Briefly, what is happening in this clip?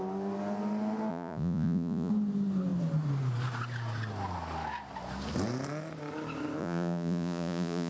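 Rally car engines being driven hard: the pitch climbs through the revs, drops at each gear change or lift-off and climbs again.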